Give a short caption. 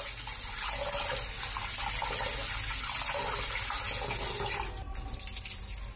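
Tap water pouring into a metal bowl while hands swish small fish around to rinse them.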